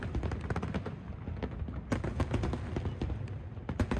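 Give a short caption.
Large aerial fireworks display: a dense, continuous barrage of shell bursts and crackle.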